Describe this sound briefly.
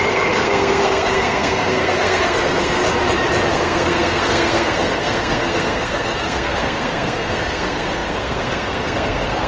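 Yellow Seibu electric commuter train running past: wheels clattering on the rails with a whine that falls slowly in pitch.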